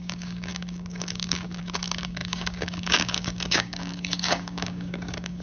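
Foil wrapper of a Pokémon trading-card booster pack being torn open and crinkled by hand, in irregular crackles that are loudest a little past the middle. Near the end the cards slide out of the wrapper.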